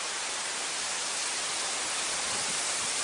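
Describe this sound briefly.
Whitewater cascading over the stepped rock ledges of a small waterfall.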